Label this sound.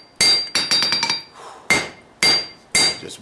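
hammer on anvil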